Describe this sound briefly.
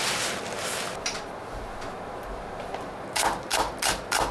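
Kitchen knife chopping vegetables on a cutting board: a few single cuts.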